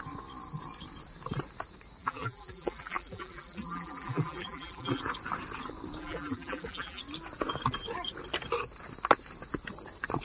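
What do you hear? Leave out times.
A herd of water buffaloes walking along a dirt path, with many irregular knocks and scuffs from their hooves and occasional low animal calls, over a steady high buzz.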